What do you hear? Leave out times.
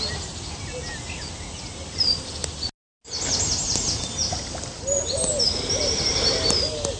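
Birds singing and calling: high chirps and short trills throughout.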